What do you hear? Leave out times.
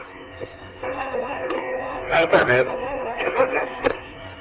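Police scanner radio hiss with a low hum, broken by about five short, unintelligible transmissions that start and stop abruptly as the squelch opens and closes.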